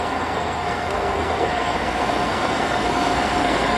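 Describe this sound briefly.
Locomotive-hauled passenger train running slowly into a station platform, its coaches' wheels and brakes giving a steady squeal over the running noise.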